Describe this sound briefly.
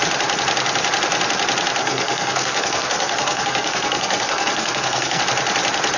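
Richpeace roll-to-roll embroidery machine stitching at speed: a fast, steady rattle of the needles too quick to count, with a constant hum beneath.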